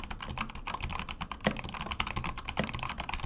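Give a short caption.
Steady fast typing on an Input Club Kira mechanical keyboard fitted with Hako Clear tactile box switches.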